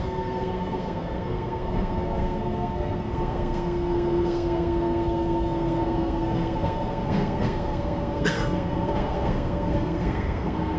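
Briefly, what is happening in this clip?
Taiwan Railway EMU700 electric multiple unit heard from inside the cabin as it runs out of the station and picks up speed. Electric traction motors whine in several tones that slowly glide in pitch over a steady running rumble, with scattered sharp clicks from the wheels over rail joints.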